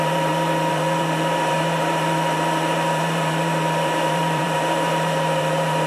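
Crane cab engine sound played back sped up fivefold: a steady, high whirring hum with several fixed tones and no bass.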